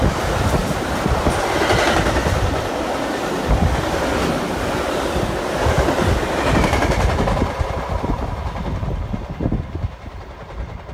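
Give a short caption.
A Metra commuter train passing at speed.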